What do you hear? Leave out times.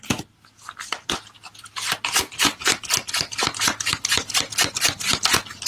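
A tarot deck shuffled by hand: a few scattered card clicks.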